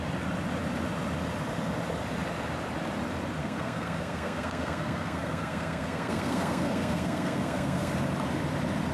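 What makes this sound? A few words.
wind and waves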